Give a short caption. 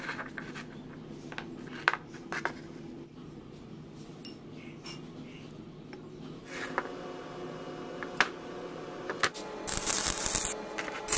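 Metal parts and hand tools clinking and knocking on a workbench.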